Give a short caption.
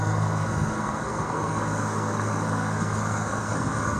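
John Deere 7220 tractor's PowerTech 6.8-litre six-cylinder diesel running steadily.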